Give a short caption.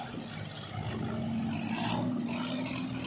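Diesel farm tractors running at low speed.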